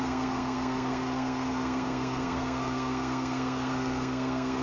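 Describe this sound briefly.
Loud steady running of an engine, a hum with a low, evenly pulsing beat, over the rushing of the preheating torch flame burning in the thermite-weld mould on the rail joint.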